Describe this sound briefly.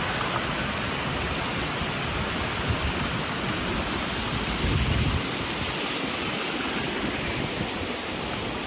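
Steady rush of water from a waterfall, with a few brief gusts of wind buffeting the microphone.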